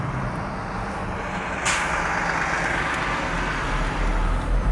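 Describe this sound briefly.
Toyota Land Cruiser HDJ100's 1HD-FTE straight-six turbo-diesel driving under acceleration, its pitch climbing and dropping back with gear changes, with a faint high turbo whistle.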